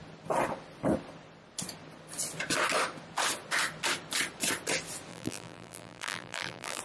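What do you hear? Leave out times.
A deck of tarot cards being shuffled by hand.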